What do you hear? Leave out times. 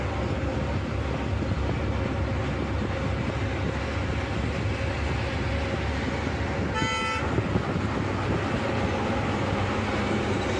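Steady engine and road noise heard from inside a moving bus on a highway.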